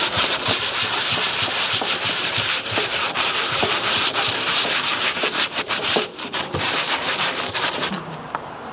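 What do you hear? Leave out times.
Wet-and-dry sandpaper rubbed by hand in quick back-and-forth strokes over the surface-rusted steel lid of a 1957 British Army ammo box, the paper wetted with water.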